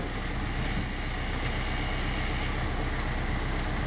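Tractor engine running steadily under load as it drags a wooden dock out of the water.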